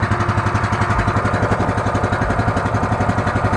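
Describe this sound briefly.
13-horsepower engine of a high-pressure sewer jetter running steadily, warming up after a morning cold start.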